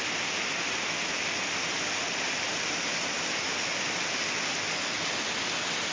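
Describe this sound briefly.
Waterfall pouring down over rocks: a steady, unbroken rush of water with a bright hiss.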